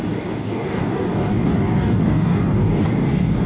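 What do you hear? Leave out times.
Cabin noise of a Boeing 737-800 on approach with flaps extended, heard inside the cabin.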